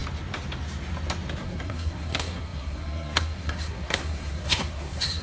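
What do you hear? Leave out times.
Scattered light plastic clicks and taps as hands work inside the open front and paper path of a Samsung SCX-4321 laser multifunction printer, over a low steady hum.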